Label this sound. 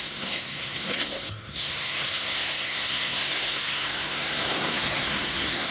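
frying pan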